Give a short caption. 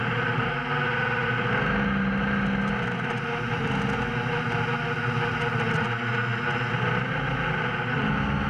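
FPV multirotor drone's electric motors and propellers running, heard from the drone itself, a steady mix of several tones over a rushing noise.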